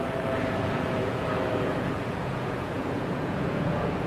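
Steady outdoor city ambience: a low rumble of distant engines, with a faint steady whine during the first two seconds.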